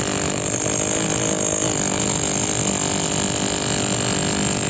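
Tiny single-cylinder, single-acting brass model steam engine running steadily and fast on a few pounds of compressed air, with a steady high hiss.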